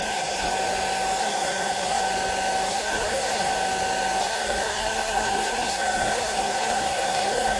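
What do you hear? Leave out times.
Hair dryer running steadily on a constant whine, blown over the tracing paper as it feeds out of an inkjet printer to dry the ink.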